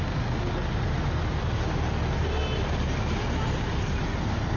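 Garbage compactor truck's engine idling with a steady low rumble while the truck stands loading at the roadside, under general street traffic noise.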